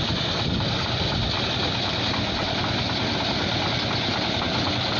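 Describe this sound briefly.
Mobile soya bean thresher running.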